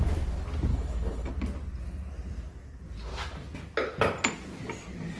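Light metallic clinks and taps as steel gears are handled and fitted onto a single-cylinder motorcycle engine's aluminium crankcase, with a couple of bright pings about three and a half seconds in. A low thump comes right at the start.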